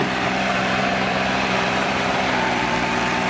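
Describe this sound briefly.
Massey Ferguson tractor's diesel engine labouring as it hauls a trolley through deep sand. Its pitch sags and climbs again a few times as the load and throttle change.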